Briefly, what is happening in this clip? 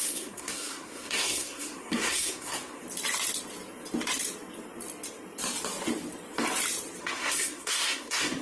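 Metal spoon clinking and scraping against a bowl and the rim of a metal cooking pot as rice is spooned into boiling biryani water.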